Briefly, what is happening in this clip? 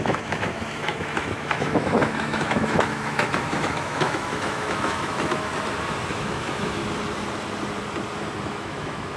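A boat's engine running steadily, with rushing water and wind on the microphone.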